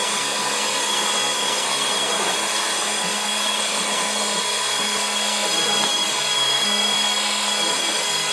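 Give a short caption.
Hobby CNC spindle running steadily with a 1/16-inch flat end mill carving into a linoleum sheet, a continuous high whine over a lower hum that comes and goes.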